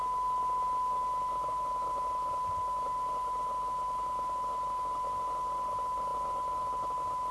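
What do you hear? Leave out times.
Steady single-pitched test tone from the Mustang 3000 CB radio's receiver as its IF coil is tuned.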